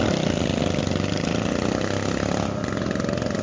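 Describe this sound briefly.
Racing lawn tractor engines at full throttle as two machines launch and run down a grass drag strip.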